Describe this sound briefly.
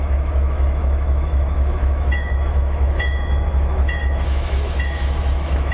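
Norfolk Southern diesel locomotive running with a heavy low rumble as it slowly moves past, pulling C&O 614's tenders.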